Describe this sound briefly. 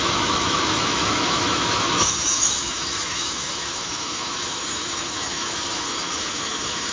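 Large band sawmill blade ripping lengthwise through an old, very hard coconut-palm log: a steady, loud sawing noise with a strong high hiss.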